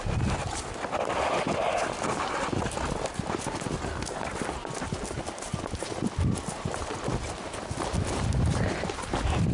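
A horse walking on grass, its hooves landing in soft, scattered thuds with small clicks and rustles as it follows close by.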